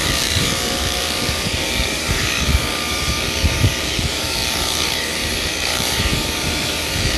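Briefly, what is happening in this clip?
Electric hair clippers buzzing steadily as they shave hair close on the side of a head, with low knocks and bumps underneath.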